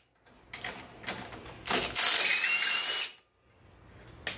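Cordless impact driver hammering for about a second midway, with a faint rising whine, as it backs out a 3/8 in cylinder head bolt on a Briggs & Stratton mower engine. Faint clicks of the tool and bolt come before and after.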